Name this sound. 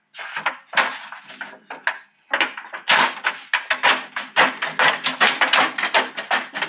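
metal foil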